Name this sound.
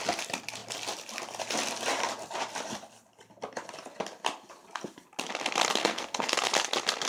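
snack bag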